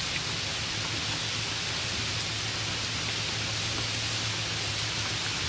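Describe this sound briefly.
Steady, even hiss with a faint low hum underneath, unchanging throughout.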